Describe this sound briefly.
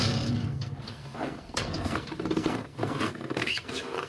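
Scuffing footsteps, knocks and rustling from people walking on.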